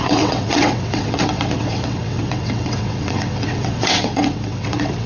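Small plastic clicks and taps as a waving lucky cat figurine's plastic arm is worked loose and pulled off, with one loud sharp click about three and a half seconds in.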